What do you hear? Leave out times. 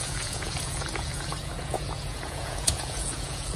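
Rounds of dough deep-frying in a wok of hot oil: a steady sizzle and bubbling with many small crackles, over a steady low rumble.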